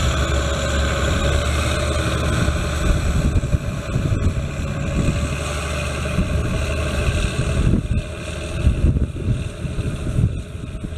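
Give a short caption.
Schlüter Profi Trac 3500 TVL's turbocharged, intercooled 320 hp MAN diesel engine running steadily under load while pulling a disc harrow through the soil.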